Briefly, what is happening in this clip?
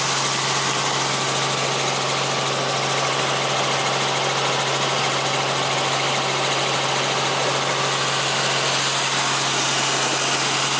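Helicopter engine and rotor noise inside the cabin in flight: a steady drone with a strong low hum.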